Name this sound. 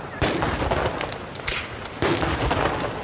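fireworks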